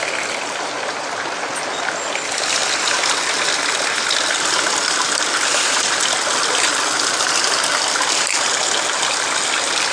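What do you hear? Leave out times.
Shallow stream water running and trickling over rock.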